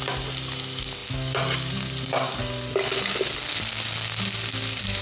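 Sliced garlic frying in lard in a stainless steel pot, with a spoon clicking and scraping against the pot. About three seconds in, sliced onion goes into the hot fat and the sizzle suddenly grows louder and hissier.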